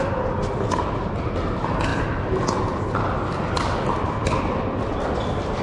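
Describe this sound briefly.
Pickleball paddles striking a hard plastic ball: sharp pops at an irregular pace, several courts playing at once, over a steady hubbub of crowd noise in a large indoor hall.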